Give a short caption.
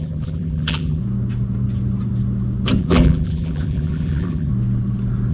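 Hand-tool and hardware work on a side-by-side's steel lift bracket and shock mount.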